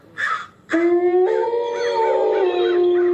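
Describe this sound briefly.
Canine howling from the horror show's soundtrack.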